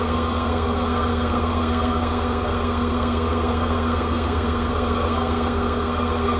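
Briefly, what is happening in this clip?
Steady, unchanging hum of a ship's machinery and ventilation, a constant low drone with a noisy hiss above it.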